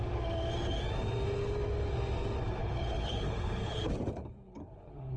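Tamiya TT-01E RC car's 17.5-turn Orion sensored brushless motor and shaft-driven gearbox whining at speed, with tyre rumble on carpet, heard from on board the car. The whine drops away suddenly about three and a half seconds in, then starts rising again near the end.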